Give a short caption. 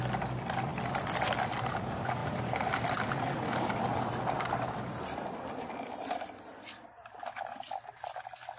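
The small motor of a homemade miniature tractor running with a steady hum as it tows a trailer loaded with peanuts.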